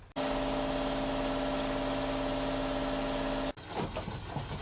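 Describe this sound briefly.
A fishing boat's engine running steadily with a low rumble.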